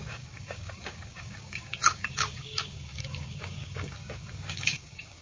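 Close-up chewing and wet lip smacks of a person eating dal and rice with their fingers: a string of short smacks and clicks, with a few louder ones about two seconds in and again near the end.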